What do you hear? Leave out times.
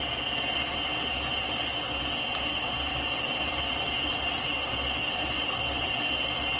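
Electric tilt-head stand mixer running steadily, its flat beater turning through creamed butter, sugar and egg, with a steady high-pitched whine over a low motor hum.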